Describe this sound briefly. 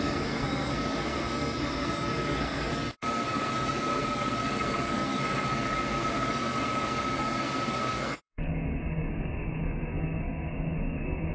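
Hankook PROTEC-9NC CNC lathe turning a stainless steel roll under flood coolant: a steady machine hum with a steady high cutting tone.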